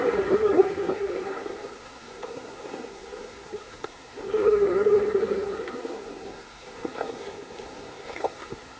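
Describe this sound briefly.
A snorkeler breathing through a snorkel tube, heard from under the water.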